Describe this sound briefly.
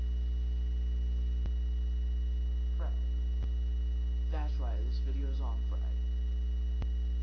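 Loud, steady low electrical mains hum in the recording, with a few brief untranscribed vocal sounds from a person close to the microphone.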